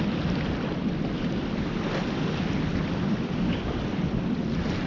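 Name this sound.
wind and waves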